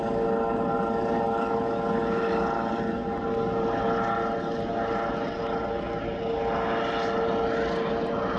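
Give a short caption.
Air-ambulance helicopter flying away.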